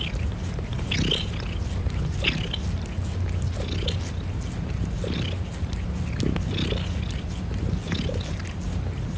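Domestic cat purring close to the microphone: a steady low hum with a breathy pulse about every second and a half.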